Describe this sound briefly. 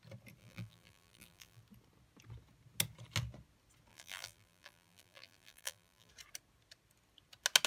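Irregular clicks and taps of small parts being handled as a Sony EX999 cassette player is put back together by hand.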